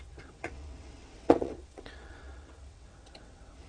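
A few light clicks and knocks from handling plastic model-kit parts and a bottle of plastic cement, the loudest knock about one and a half seconds in.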